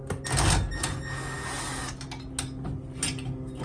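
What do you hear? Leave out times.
Small metal clicks and clinks of hand work on the axle-retainer T-bolts and lock nuts behind a Ford 9-inch rear axle flange.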